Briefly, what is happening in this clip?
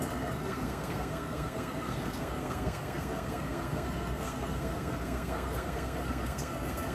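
Miele W5877 front-loading washing machine running steadily, a low rumble from the drum with a steady motor whine over it.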